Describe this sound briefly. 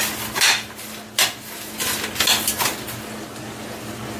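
A spoon clinking and scraping against a white ceramic baking dish while stirring raw poultry, rice and vegetables.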